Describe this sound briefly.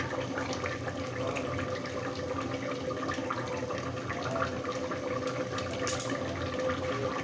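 Mutton pieces sizzling and bubbling in hot fat and their own juices in an open aluminium pressure cooker, a steady crackle with a steady hum under it.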